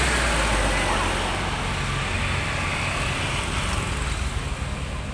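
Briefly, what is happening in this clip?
Road traffic noise.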